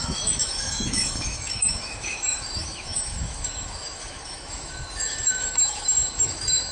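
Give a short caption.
Many small bells on the stupa spire finials tinkling in the wind, a scatter of high ringing tones, over a low, uneven rumble.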